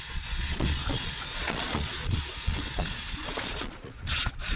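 Wind buffeting the microphone on an open boat, an irregular low rumble with thumps under a steady hiss. A short burst of hiss comes near the end.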